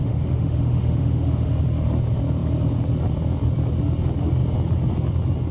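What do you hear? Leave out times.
Steady low engine drone and tyre noise of a vehicle driving along a dirt road.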